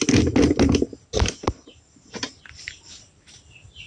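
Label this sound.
plastic wrap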